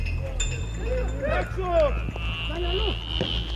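Distant shouts and calls of footballers and coaches across a training pitch, with one sharp thud of a ball being struck about three seconds in, over a steady low rumble.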